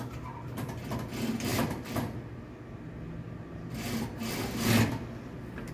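Fabric pieces being slid and smoothed by hand across a sewing table, rustling in two sweeps about one and a half and four and a half seconds in, over a low steady hum.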